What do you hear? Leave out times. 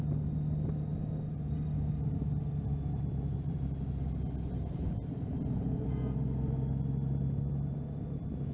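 Honda Valkyrie motorcycle's flat-six engine running steadily while riding in city traffic, a steady low engine hum over road and wind noise.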